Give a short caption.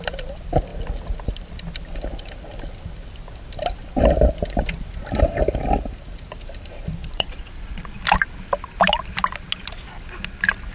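Muffled underwater sound picked up by a submerged camera: water moving around the camera.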